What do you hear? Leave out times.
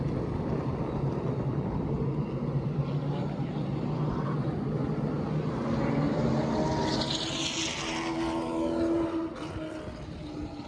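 A field of short-track stock cars racing past on the oval, their engines running together in a loud pack.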